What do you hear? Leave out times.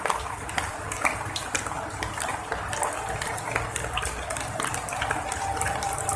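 Steady rain: a dense patter of falling drops with a sound of running water underneath, even throughout.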